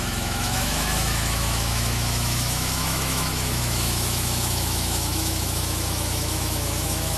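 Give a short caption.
Truck-mounted high-pressure drain jetter running as a repaired rotating turbo nozzle is test-run: a steady engine hum under a loud, even hiss of water jetting.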